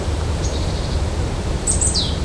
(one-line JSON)
{"title": "Chaumont-Gistoux, Belgique - The forest", "date": "2016-09-10 11:25:00", "description": "The quiet forest sounds.", "latitude": "50.69", "longitude": "4.65", "altitude": "113", "timezone": "Europe/Brussels"}